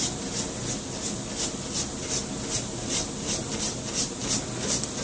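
Stiff-bristled paintbrush dabbing acrylic paint onto paper in quick short strokes, a faint scratchy brushing about three times a second.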